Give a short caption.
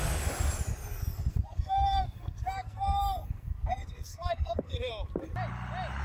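Truck engine revving under load while towing a stuck pickup through snow on a recovery rope.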